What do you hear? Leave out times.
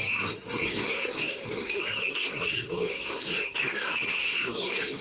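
A litter of piglets squealing and squeaking as they suckle from a sow, with lower grunting underneath.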